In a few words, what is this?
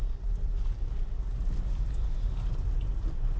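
car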